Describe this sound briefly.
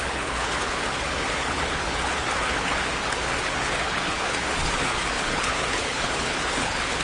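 Steady rain falling on hard surfaces, an even wash of patter with an occasional louder single drop.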